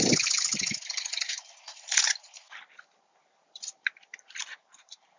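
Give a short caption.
Crunching and cracking of snow, brush and small wood as a person works in a snow trench.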